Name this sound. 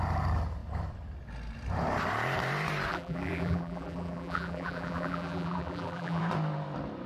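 car engine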